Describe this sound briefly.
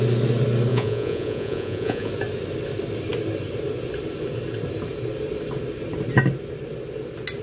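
Metal clinks and rattles of an aluminium pressure-cooker lid and small loose parts being handled and fitted.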